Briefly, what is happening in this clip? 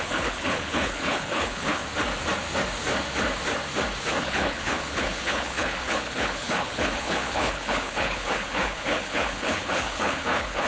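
Cumbres & Toltec narrow-gauge steam locomotive No. 489, a K-36 2-8-2, working under steam.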